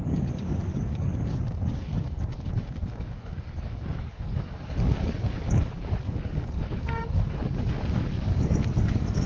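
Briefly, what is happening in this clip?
Wind rushing over the microphone and low road and engine rumble from a moving car, steady.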